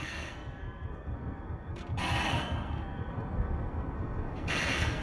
København, Denmark - Pontoon creaking
Sounds of a pontoon creaking at the mercy of the waves. It's near the most traveled bridge of the city.